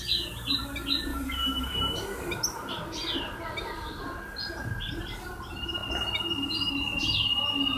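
European goldfinch twittering in short, quick chirps. A steady high-pitched tone joins about two-thirds of the way in.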